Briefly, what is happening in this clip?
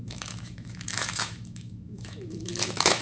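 Foil wrapper of a Weiss Schwarz booster pack crinkling as it is handled and torn open, in two loud bursts.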